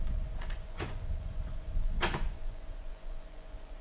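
A steel suspension link bar handled and set down on a steel fabrication table: a few light knocks and clacks of metal, the loudest about two seconds in, over a low background rumble.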